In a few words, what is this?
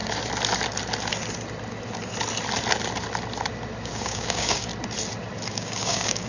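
plastic wrapper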